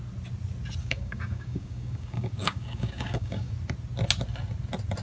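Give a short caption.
Utility knife taking small cuts through leather on a cutting mat: faint scratchy cuts and light clicks of the blade against the mat, over a low steady hum.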